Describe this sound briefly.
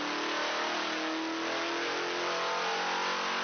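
350 small-block Chevy V8 running on an engine dyno.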